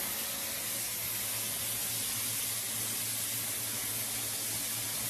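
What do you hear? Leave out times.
Spray rig applying Andek Cocoon 111 coating.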